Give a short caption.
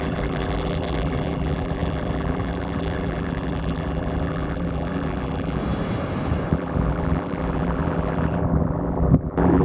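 Boeing 767-400's twin jet engines at taxi power: a steady rumble with a high whine on top.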